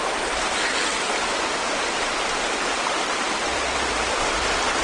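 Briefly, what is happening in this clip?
Steady rushing of a shallow, rocky mountain creek flowing over stones.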